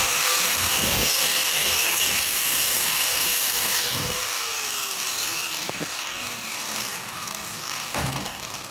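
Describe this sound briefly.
Cordless drill spinning an abrasive scuffing attachment against the car's engine-bay sheet metal, scuffing and stripping old paint before repainting; the motor pitch wavers as it is pressed and eased off. It runs in two long stretches, each slowing to a stop.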